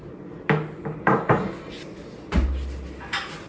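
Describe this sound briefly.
Wooden top panel of a metal dog crate being set onto the frame: a few light knocks.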